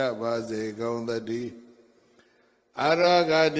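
A Buddhist monk's voice chanting Pali blessing verses, holding each note at a steady pitch. It breaks off for about a second just past the middle, then comes back louder near the end.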